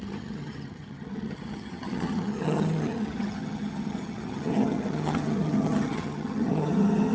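Dodge T-Rex 6x6 truck's engine revving under load in three bursts, pitch rising and falling each time, as it crawls through a rock-crawling obstacle.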